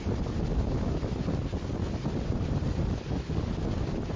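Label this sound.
steam whistle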